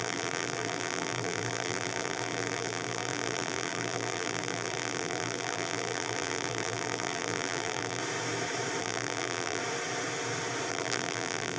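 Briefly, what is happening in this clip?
A steady mechanical hum from kitchen appliances running.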